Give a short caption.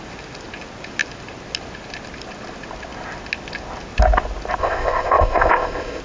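Underwater ambience picked up through a camera housing on a speargun: faint scattered clicks and crackles over a low hiss.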